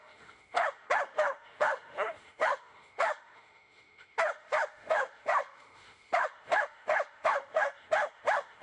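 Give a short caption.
Spitz-type hunting dogs barking hard at a wild boar held at bay.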